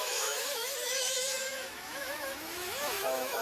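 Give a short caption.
Several nitro RC racing cars' small glow-fuel two-stroke engines running together, their high whines rising and falling as the cars accelerate and brake.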